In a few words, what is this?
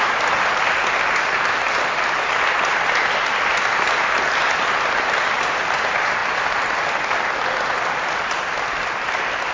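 audience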